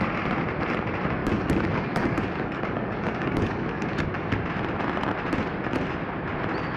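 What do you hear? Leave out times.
Many fireworks going off at once across a city: a continuous crackling barrage with frequent sharp bangs and no gaps.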